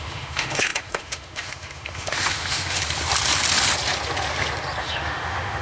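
Sloshing and rustling in shallow muddy water thick with water hyacinth as a person wades and works through it, with a few sharp knocks about a second in and the sloshing growing louder after two seconds.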